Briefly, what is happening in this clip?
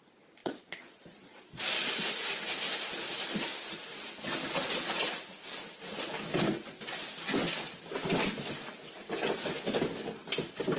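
Packaging being handled and unwrapped by hand: a single click.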